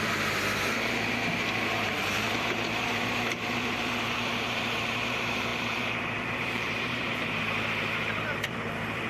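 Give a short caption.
Heavy diesel engines of a JCB 3DX backhoe loader and a tipper truck running steadily while the truck works its way out of soft ground.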